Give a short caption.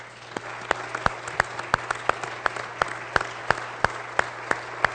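Audience applauding in an auditorium.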